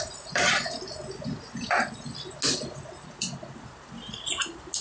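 Pot of jackfruit stewing in coconut milk simmering on a gas stove, giving scattered soft pops and clicks, about seven at uneven intervals.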